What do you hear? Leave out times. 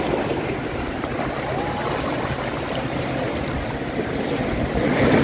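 Small ocean waves washing and splashing in shallow surf around the microphone.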